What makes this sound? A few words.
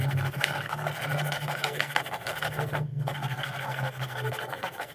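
grater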